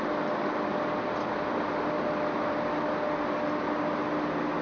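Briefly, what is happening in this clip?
ScotRail Class 170 Turbostar diesel multiple unit idling at the platform, its underfloor diesel engines running steadily with a constant hum.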